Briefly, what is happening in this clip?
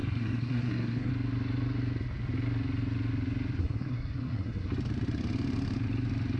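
ATV engine running steadily under way, a loud even drone that holds its pitch.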